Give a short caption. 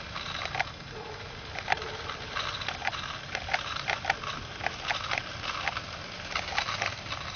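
Radio-controlled toy car running, with scattered clicks and taps.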